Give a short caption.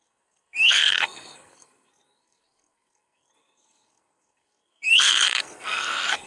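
Black-winged kite calling.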